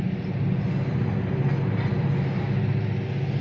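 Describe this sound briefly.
Diesel locomotive engine running steadily under load as it pulls a train of new steel slabs up out of the mill, growing gradually louder as it approaches, with a few faint clicks over it.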